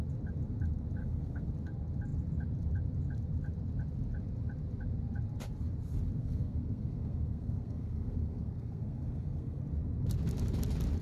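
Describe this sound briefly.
Inside the cabin of a 2022 Toyota Avanza 1.3 CVT on the move: steady low road and engine rumble.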